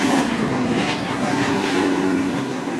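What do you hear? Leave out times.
Pro-street stock cars racing in a pack on an oval track: many engines running hard together in one continuous, loud engine noise that wavers in pitch as the cars go round.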